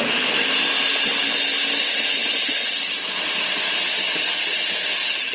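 Ninja countertop blender running, puréeing a jalapeño and cilantro green sauce: a steady motor whine that starts sharply and winds down near the end as it is switched off.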